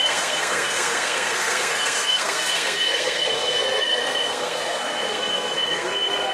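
O-gauge model train rolling on three-rail track amid the steady din of a busy hall, with a steady high whistle-like tone that stops near the end.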